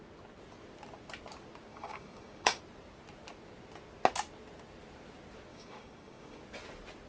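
Scattered short, sharp clicks, two of them louder about two and four seconds in, over a faint steady hiss.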